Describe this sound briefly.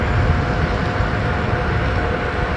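Steady outdoor industrial ambience of a shipyard.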